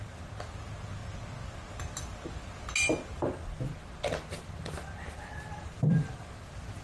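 Knocks and clicks as a plastic spice shaker is handled over the work table, ending in a heavy thump about six seconds in as it is set down. A rooster crows faintly in the background just before the thump.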